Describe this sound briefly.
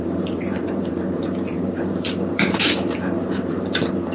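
A person eating quietly: a few short, sharp mouth and cutlery noises.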